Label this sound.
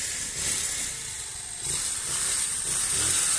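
motorcycle engine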